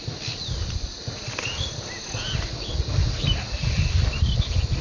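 Small birds calling in short, scattered chirps over a steady high insect hum. A low rumble on the microphone grows louder in the second half.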